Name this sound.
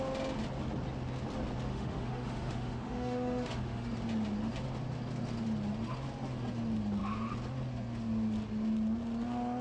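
car engine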